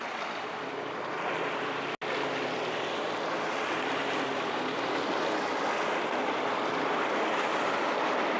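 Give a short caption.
Lake water lapping and sloshing close to the microphone.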